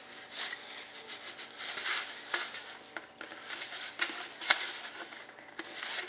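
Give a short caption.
Thin-walled model-jet intake duct pieces being handled and test-fitted by hand: irregular clicks, taps and scraping rubs of the duct walls against the hands and each other.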